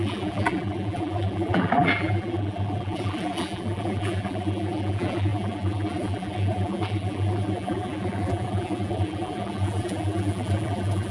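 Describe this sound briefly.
Chopped garlic and onion sizzling in hot olive oil in a nonstick frying pan while a wooden spatula stirs them, with short scrapes and knocks against the pan.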